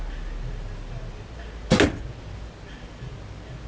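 A shot from a Win&Win recurve bow: one sharp snap about halfway through as the string is released and the arrow flies.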